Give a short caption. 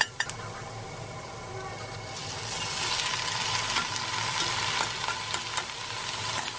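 Chopped onion and soaked rice sizzling in a cast-iron Staub cocotte as a wooden spatula stirs them.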